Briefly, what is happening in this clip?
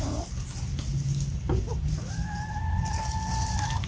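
Hens clucking and calling softly while feeding.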